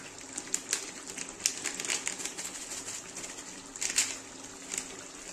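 Thick chicken kosha curry simmering and spitting in a metal pan on the gas flame, with irregular soft pops and crackles, a few louder than the rest. The gravy is cooked down to a thick reduction in the meat's own juices, with no water added.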